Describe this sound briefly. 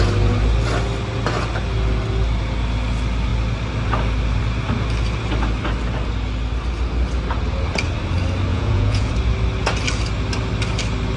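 Excavator's diesel engine running with a heavy steady rumble.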